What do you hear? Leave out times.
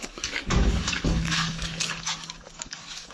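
Farmyard chickens calling as they are gathered for feed.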